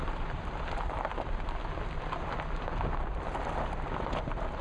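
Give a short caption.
Tyres of a 1991 Toyota pickup rolling slowly over loose gravel, a dense steady crackle, with the truck's V6 engine running as a low drone underneath.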